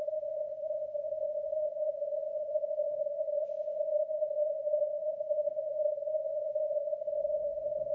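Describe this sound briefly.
Amateur radio transceiver receiving on the 160 m band in CW mode.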